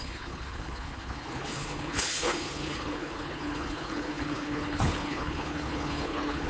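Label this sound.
truck engine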